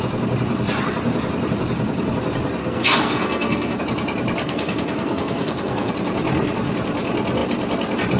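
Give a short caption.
Concrete mixer and skip-hoist machinery running with a steady drone, while the hoist hauls a bucket of concrete up the ramp. Sharp metallic clanks and a few shouted calls come through over it.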